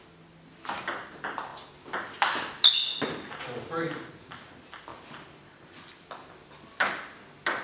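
Table tennis rally: quick sharp clicks of the ball off bats and table, in a run of about a dozen strikes, stopping after about three seconds. A brief voice follows. Near the end come two more clicks of the ball, well apart.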